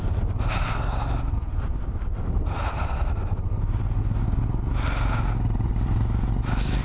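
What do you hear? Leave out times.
Motorcycle engine running steadily while under way.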